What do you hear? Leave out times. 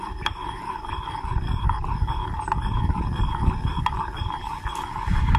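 Stone pestle swirled round a granite mortar through a thick oily sauce.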